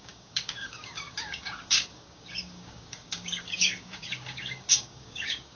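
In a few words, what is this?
budgerigar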